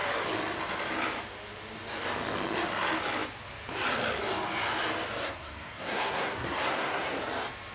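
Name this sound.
plastic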